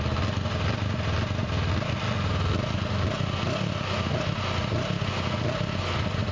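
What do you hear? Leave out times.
Honda CB500X's 471 cc parallel-twin engine heard at the stock exhaust.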